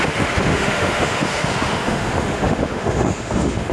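Train rolling past with a steady rumble and irregular clatter of wheels on rail, plus wind buffeting the microphone. A faint high squeal slides up and down over it.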